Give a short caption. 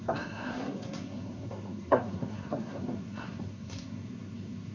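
Concrete paving slabs knocking and clacking against each other and the concrete floor as they are handled and set down, in irregular strikes and short clusters, over a steady low hum.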